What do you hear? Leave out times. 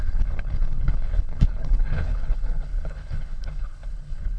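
Strong wind buffeting an action camera's microphone: a loud, gusting low rumble.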